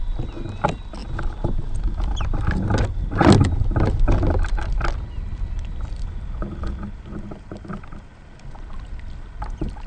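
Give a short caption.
A hooked jack crevalle splashing beside a plastic fishing kayak as it is landed, with scattered knocks and clatter of handling and gear against the hull.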